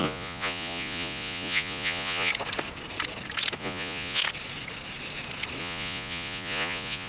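Aerosol spray paint hissing from a can as a steel truck wheel is painted, with scattered sharp clicks and knocks of the can and metal wheels, two louder ones around the middle.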